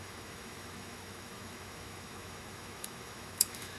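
Steady low hiss of room tone in a small room, with a faint tick about three seconds in and a sharp click shortly before the end.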